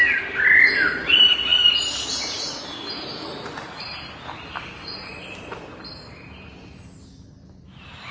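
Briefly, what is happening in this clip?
Several birds chirping and singing in quick, repeated calls.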